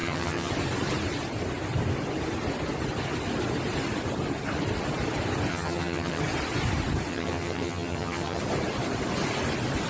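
Hurricane-force wind with rain: a steady, dense rush of noise with rough rumbling underneath.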